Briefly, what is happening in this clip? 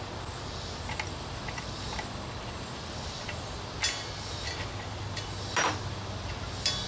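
Scattered sharp metallic clicks and clinks of a budget circular saw's blade bolt, washer and guard being handled as the blade mount is taken apart by hand.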